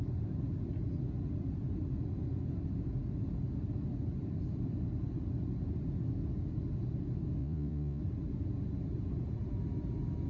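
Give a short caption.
Steady low rumble of cabin noise inside a Boeing 757-300 airliner in flight: the engines and the airflow past the fuselage.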